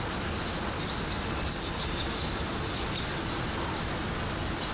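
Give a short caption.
Steady rush of flowing water under many birds chirping and whistling.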